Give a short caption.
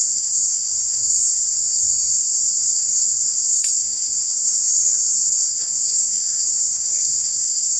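Steady, high-pitched drone of an insect chorus.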